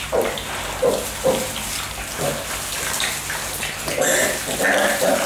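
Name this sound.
pig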